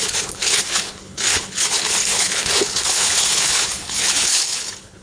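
Thin plastic bag crinkling and rustling in irregular handfuls as it is pulled open and off a boxed power tool.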